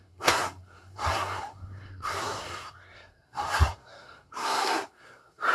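A man breathing hard from exertion in the middle of a high-rep bodyweight workout: about six heavy, noisy gasps and exhales, one every second or so. A dull thump comes just before three and a half seconds in.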